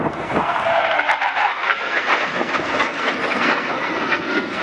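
Eurofighter Typhoon fighter jet's twin EJ200 turbofan engines running at display power as the jet flies past, heard as a loud, steady wash of jet noise.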